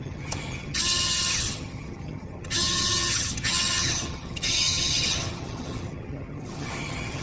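Wiha electric screwdriver running free with no load in four short bursts, each under a second, its motor whining up to speed and winding down as the switch is pressed and released.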